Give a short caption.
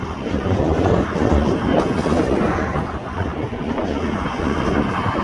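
Loud wind buffeting the microphone in irregular gusts, with a low rumble of vehicle noise underneath.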